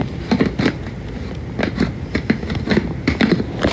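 Plastic detergent bottles being handled and shifted by hand: scattered light clicks, taps and knocks of plastic. The sounds are sparse for about the first second and come more often in the second half.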